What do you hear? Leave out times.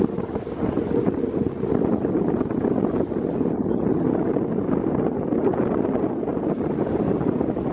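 Wind buffeting the microphone on a ferry's open deck: a steady, heavy rushing over the ship's low rumble and the sea.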